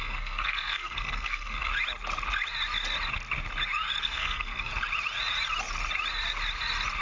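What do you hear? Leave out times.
Electric motors and gear drives of radio-controlled short course trucks racing. High whines overlap and keep rising and falling in pitch with the throttle, over a steady low rumble.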